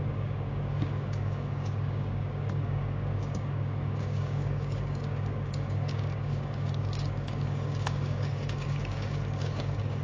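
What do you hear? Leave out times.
Sheet of paper rustling and crinkling between the fingers as it is creased and folded into an origami crane, with scattered small crisp clicks, over a steady low hum.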